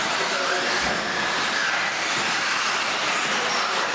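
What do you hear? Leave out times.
Several 1/10-scale electric RC off-road buggies with modified brushless motors racing on a clay track. Their high motor whines shift in pitch over a steady, loud wash of gear and tyre noise.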